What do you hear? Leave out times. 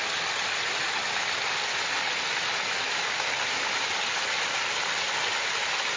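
Heavy rain pouring steadily, a dense, even hiss of rainfall on trees and ground.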